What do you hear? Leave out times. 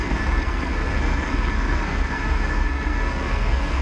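Eurocopter AS350 B3e helicopter in flight: its turbine and rotor run steadily with a heavy low rumble.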